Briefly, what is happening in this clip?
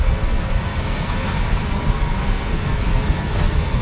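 Diesel engines of a Caterpillar excavator and articulated dump trucks working at a distance.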